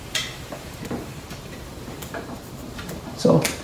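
Whiteboard eraser wiping across a marker board: a few faint, short scraping strokes and ticks spaced irregularly.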